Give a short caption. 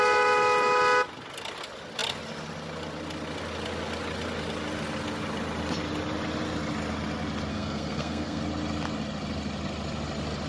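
Diesel engines of a tractor and excavators running steadily.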